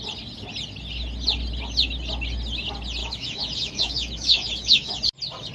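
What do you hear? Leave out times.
Baby chicks peeping, many shrill high peeps overlapping.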